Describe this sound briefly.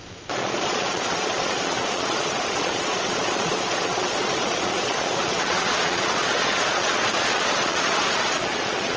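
Shallow rocky stream running over stones.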